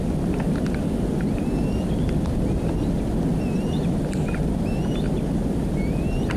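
Steady low rumbling noise, over which faint short whistled bird calls, several sliding up or down in pitch, come every second or so, with scattered soft clicks.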